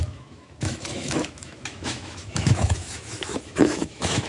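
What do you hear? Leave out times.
A taped cardboard shipping box being cut and pried open, with scattered scrapes and knocks.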